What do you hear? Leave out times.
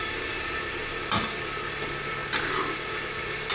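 A metal spatula stirring and scraping pork curry in an iron kadai over a steady sizzle.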